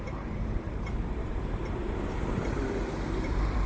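Road traffic on a busy city street: buses and cars passing close by, with a low engine rumble that grows louder near the end.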